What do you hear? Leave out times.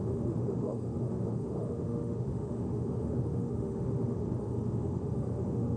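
Steady road and engine noise inside a moving vehicle driving along a highway: an even low drone with a faint steady hum over it.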